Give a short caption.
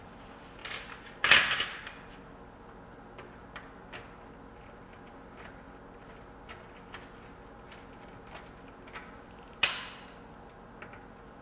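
Hand tools and fasteners clicking and knocking against the plastic front grill as its bolts are taken out.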